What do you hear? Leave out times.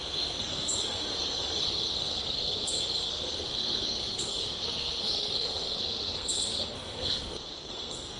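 Forest insects, crickets or similar, keeping up a steady high-pitched chorus.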